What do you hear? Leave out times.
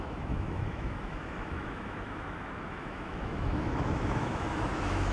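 City street traffic: cars passing by one after another over a steady background of road noise.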